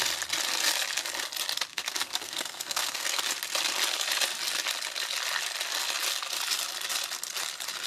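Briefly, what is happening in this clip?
Clear plastic packaging crinkled and rubbed by hands close to the microphone.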